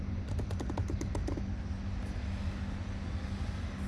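Typing on a computer keyboard: a quick burst of about ten keystrokes lasting about a second, over a steady low hum.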